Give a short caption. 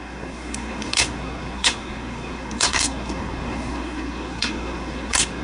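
Small hard objects clicking and clinking against a table-top as a toddler handles things on it: about six sharp separate clicks at uneven intervals.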